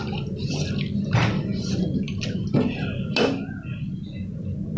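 Wooden spoon stirring a thick liquid agar-agar mixture in a metal pot, with the swish of the liquid and several sharp knocks of the spoon against the pot. The loudest knock comes about three and a half seconds in.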